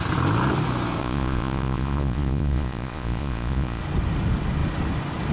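Exhaust note of a 2020 BMW M235i xDrive Gran Coupe's 2-litre turbocharged inline-four, heard from behind the car. It blips up and back down about half a second in, then runs at a steady low idle.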